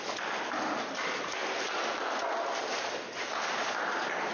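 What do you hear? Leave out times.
Mountain bikes and riders' footsteps moving through a stone culvert with water on its floor.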